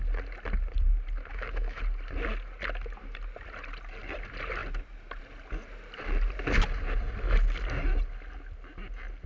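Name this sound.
surf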